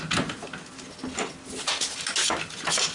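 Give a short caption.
Small steel parts clicking and tapping as a brake cable guide is fitted into a drum brake backing plate and the cable's threaded end fitting is turned in with a wrench: irregular light metallic clicks.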